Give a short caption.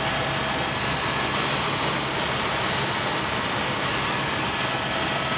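Helicopter in flight heard from inside the cabin: a loud, steady drone of engine and rotor, with faint steady whining tones above it.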